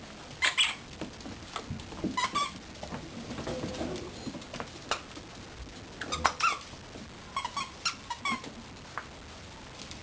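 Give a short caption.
Mini dachshund puppies at rough play over a squeaky sock toy: short, high squeaks come in quick clusters of two or three, with claws pattering and scrabbling on a hardwood floor.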